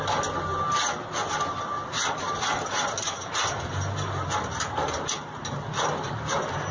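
Chain-link fence mesh rattling and clinking against the metal tension bar and corner post as the bar is worked down through the links, in a string of irregular sharp clicks.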